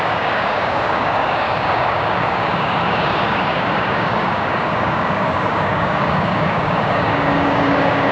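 Jet airliner's engines, a steady rushing noise that grows slightly louder near the end.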